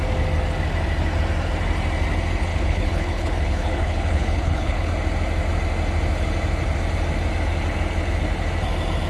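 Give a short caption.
Diesel semi-truck engine idling steadily. After a cut, a semi tractor pulls away hauling a loaded lowboy trailer, its engine revving up and dropping back as it gets under way.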